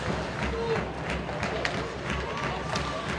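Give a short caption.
Ice hockey played live in an arena: skates scraping the ice and sharp clacks of sticks and puck over a steady murmur of crowd voices.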